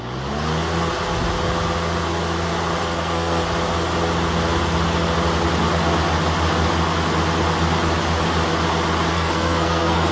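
Two 18-inch high-velocity floor fans, an Air King 9218 and a TPI F-18-TE, switched on high: a rising whine as they spin up over about the first second, then a steady rush of air over a motor hum.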